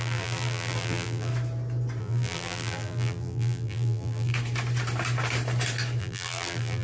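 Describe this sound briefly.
Paper rustling and tearing as a gift is unwrapped.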